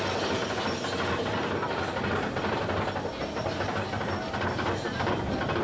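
Big Thunder Mountain mine-train roller coaster running along its track: a loud, steady rush of noise with a fine, irregular clatter of the cars.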